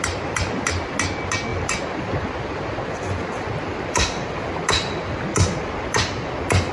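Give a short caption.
Tent stake being driven with a mallet: about a dozen quick light taps, some with a short ringing note.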